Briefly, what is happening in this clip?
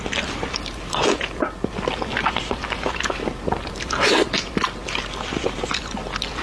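Close-miked eating sounds: wet biting, chewing and lip smacking on saucy braised chicken wings, with irregular sharp clicks and an occasional crunch.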